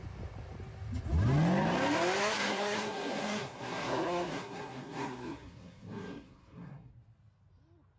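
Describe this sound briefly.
Supercharged Chevy short-bed pickup making two hard launches with burnouts.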